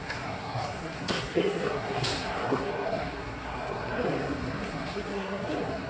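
Practice longswords striking each other a few times, sharp metallic clacks, one near the middle with a short ring, over low background talk.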